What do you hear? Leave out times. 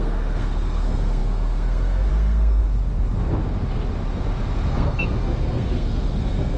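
Car driving slowly on a paved road.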